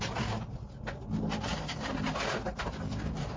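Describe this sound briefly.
Old wallpaper being torn and stripped off a plaster wall by hand.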